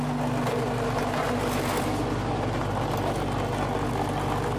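Concrete paver-block making machinery running with a loud, steady mechanical hum: the concrete mixer and the mould table working.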